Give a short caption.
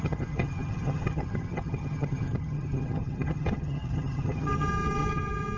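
Riding noise from a motorcycle on the road, a steady low rumble of wind and engine.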